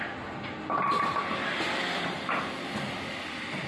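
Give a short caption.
Automatic-feed CNC wood lathe.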